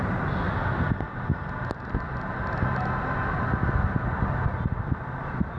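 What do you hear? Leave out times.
Steady murmur of a ballpark crowd and stadium ambience under a big roof, with scattered clicks and bumps from the phone being handled.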